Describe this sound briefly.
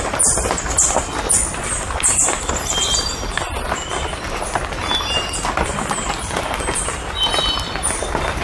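Forest birds calling.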